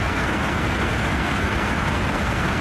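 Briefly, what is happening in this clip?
Steady rush of wind and road noise inside a moving Fiat Uno car at highway speed, with the engine running under it.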